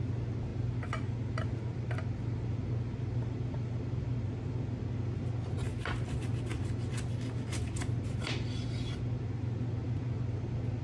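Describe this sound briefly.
Kitchen knife cutting fruit on a cutting board: a few light taps of the blade on the board.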